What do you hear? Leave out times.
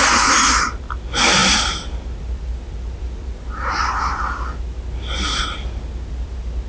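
A woman's slow, sleepy breathing close to a binaural microphone: two breaths in and out.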